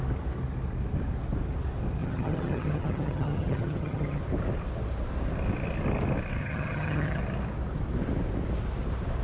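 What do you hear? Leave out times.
Boat engine running steadily under way, a low rumble mixed with wash of water and wind buffeting the microphone.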